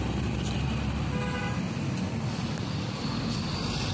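Steady rumble of road traffic, with a short vehicle horn toot about one and a half seconds in.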